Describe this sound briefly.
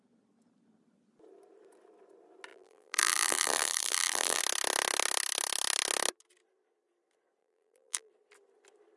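A hammer striking a copper wire end on a steel vise anvil to flatten it.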